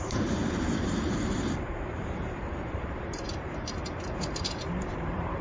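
Steady low outdoor background rumble, with a quick run of clicks and light knocks just past the middle as camping cooking gear is handled.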